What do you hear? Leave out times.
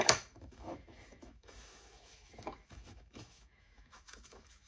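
Hands rubbing and pressing thin printed background paper down onto a journal page wet with collage medium: soft paper rustles with a few short crinkles.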